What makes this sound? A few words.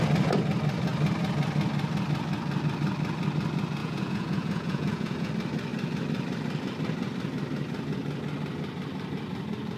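car engine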